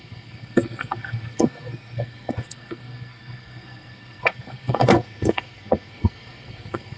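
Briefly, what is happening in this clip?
Scattered knocks and clicks.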